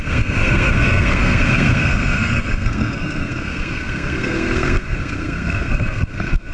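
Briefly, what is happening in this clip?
Off-road dirt bike engine under hard riding, its pitch climbing and dropping again and again as the throttle is worked.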